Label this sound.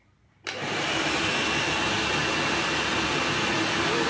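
hair dryer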